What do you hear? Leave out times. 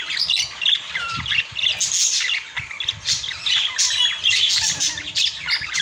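Pet budgerigars chattering: a continuous stream of short, high chirps.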